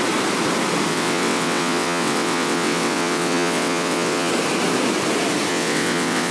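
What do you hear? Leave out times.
Water pouring over a river weir: a steady, unbroken rush of white water.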